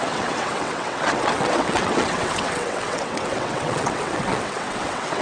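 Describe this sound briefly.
Sea waves washing against a rocky shore.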